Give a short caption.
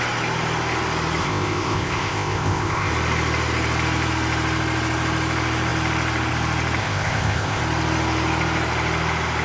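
Old Massey Ferguson tractor engine idling steadily, running again after a no-start repair.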